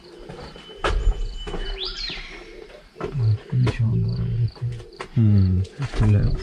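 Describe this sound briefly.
Birds chirping and calling in mountain forest.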